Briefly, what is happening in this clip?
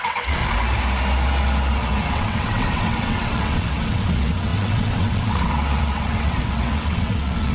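First-generation 1994 Dodge Viper's 8.0-litre V10 starting.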